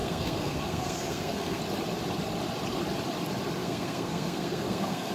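Steady rush of water from a small waterfall cascading into a stream pool.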